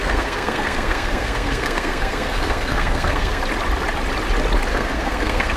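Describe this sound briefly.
Small forest stream cascading over rocks, a steady rushing and splashing of running water.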